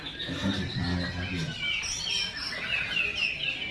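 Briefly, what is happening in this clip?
White-rumped shama (murai batu) singing.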